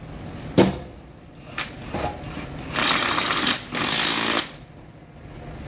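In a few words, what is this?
impact wrench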